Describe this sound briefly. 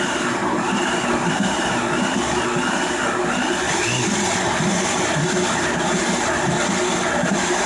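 A 19-year-old Vitamix blender running steadily, grinding a full jar of dry shredded unsweetened coconut in the first stage of turning it into coconut butter.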